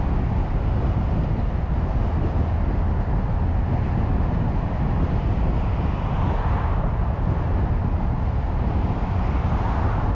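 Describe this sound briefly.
Steady low rumble of a car driving along a city street: road and engine noise. Other traffic swells up and fades several times as it passes.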